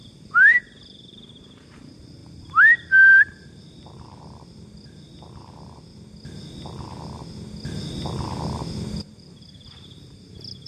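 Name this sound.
whistling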